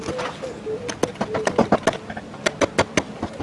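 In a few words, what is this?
carving gouge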